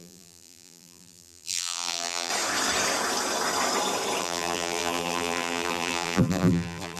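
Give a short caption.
A few short knocks of a ladle in the batter pot.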